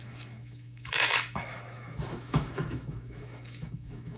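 A handful of board-game coin tokens dropped into a compartment of a cardboard tray: one short clatter about a second in, then a few lighter clicks as the tokens settle or are nudged into place.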